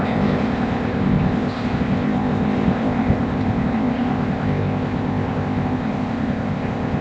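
Steady drone of a commercial kitchen's ventilation and a grill on very high heat: an even rushing noise with a constant low hum underneath.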